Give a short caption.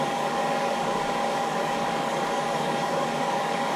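Hobby battery charger's cooling fan running steadily with a whirring hiss and a thin whine.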